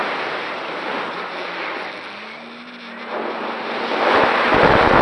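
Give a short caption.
A 1000mm X-Class FPV racing quadcopter in flight, heard from its onboard camera: motor and 13-inch propeller whine that glides up and down in pitch, with a whistle, under about four swells of rushing air.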